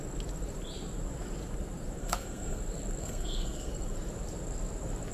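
Jungle ambience: insects trilling steadily at a high pitch, with two short chirps and one sharp click, over a steady low rumble.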